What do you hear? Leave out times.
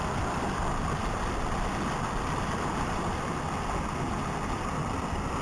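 Floodwater rushing through a brook culvert in a steady, loud, unbroken wash of noise.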